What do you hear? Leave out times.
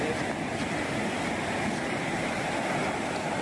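Sea surf breaking and washing up a sandy shore: a loud, steady rush of waves.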